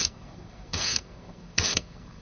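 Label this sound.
airbrush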